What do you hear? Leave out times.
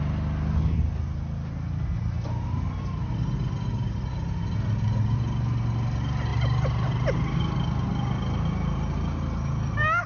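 Small boda-boda motorcycle engines running steadily at low speed as the bikes move off with riders aboard.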